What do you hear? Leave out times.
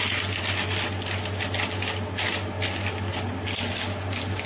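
Plastic piping bag crinkling and crackling irregularly as it is squeezed to pipe buttercream rosettes, over a steady low electrical hum.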